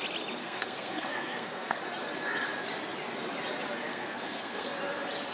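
Steady outdoor background noise with small birds chirping now and then, short high calls scattered through it.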